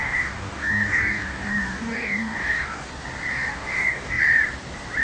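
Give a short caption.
Barnacle geese calling.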